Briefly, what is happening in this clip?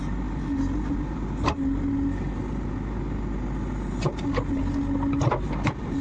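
Backhoe loader's diesel engine running steadily.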